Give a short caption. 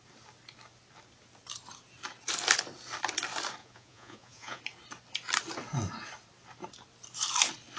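A person biting into and chewing hand-cooked potato crisps.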